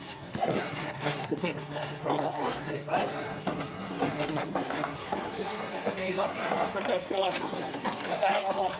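Workers' voices talking indistinctly, mixed with short knocks of timber wall frames being handled. A steady low hum runs through the first half and stops about halfway through.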